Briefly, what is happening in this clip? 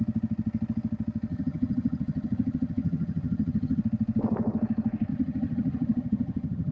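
Yamaha XSR155's single-cylinder engine running through a homemade exhaust, engine speed rising and dipping several times.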